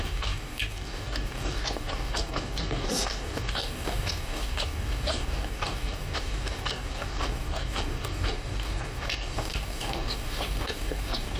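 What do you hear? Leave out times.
Close-miked chewing and biting of chewy Indonesian meatballs (pentol and bakso) in chili broth.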